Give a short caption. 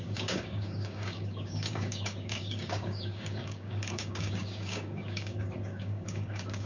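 Soaked buff willow rods being wound and tucked into a wreath hoop by hand: irregular rustling, creaking and ticking as the rods rub and flex against each other. There are a few sharper clicks.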